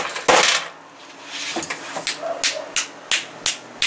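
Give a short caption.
Hammer tapping a nail into a microphone.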